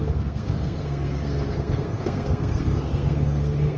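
Car engine running at a steady speed with road and wind noise, heard from inside the moving car.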